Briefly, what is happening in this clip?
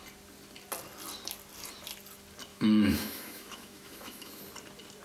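Close-miked chewing of a Nutella, strawberry and marshmallow dessert pizza: many small wet mouth clicks and smacks.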